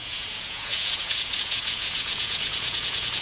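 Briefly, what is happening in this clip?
Model three-cylinder oscillating steam engine starting up and running fast.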